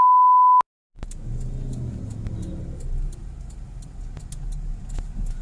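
A loud, steady 1 kHz test tone that cuts off just under a second in. After a short silence comes a car's engine running, heard from inside the cabin, with a few faint clicks.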